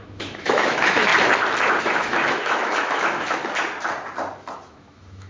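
Audience applause, a roomful of people clapping. It starts just under half a second in and dies away about a second before the end.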